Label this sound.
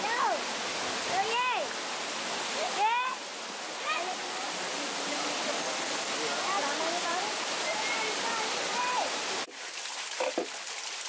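waterfall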